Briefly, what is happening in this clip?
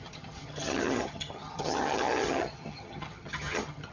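People eating noodles with chopsticks.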